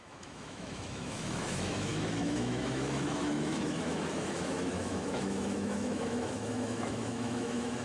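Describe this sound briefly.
Vintage electric streetcar running along its track, a steady rumble of wheels on rail with a low motor hum that drifts in pitch.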